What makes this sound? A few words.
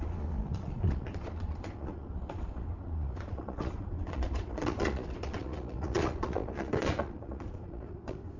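plastic clips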